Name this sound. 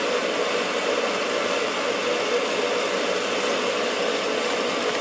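gas furnace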